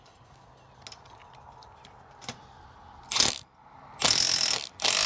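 Milwaukee Fuel compact cordless impact tool driving the bolt of a pipe clamp. It gives a short burst about three seconds in, another a second later, then a long continuous run from about five seconds in.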